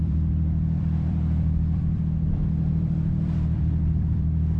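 Nordhavn 55 trawler's diesel engine droning steadily underway, under a steady rush of water and waves against the hull, with a brief louder surge of water about three and a half seconds in.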